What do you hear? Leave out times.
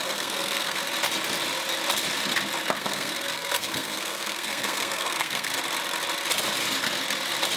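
Small plastic toy cars running around a plastic race track driven by a motorized booster: a steady whirring rattle with frequent sharp clicks.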